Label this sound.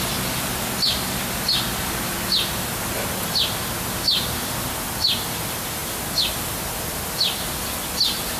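bird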